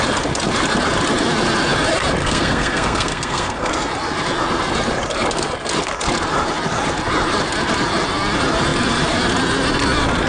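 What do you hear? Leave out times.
Alta Redshift MXR electric dirt bike being ridden on trail: its drive chain clacks over the sprockets with a whine from the chain and sprockets.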